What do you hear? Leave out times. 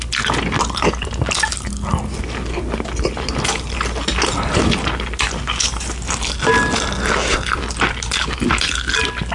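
Close-miked eating: chewing and biting of beef bulgogi and chewy cold noodles, with many small wet mouth clicks.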